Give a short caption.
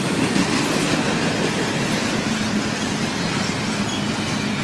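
Norfolk Southern double-stack intermodal freight train rolling past: a steady rumble of steel wheels on the rails, with an occasional clack.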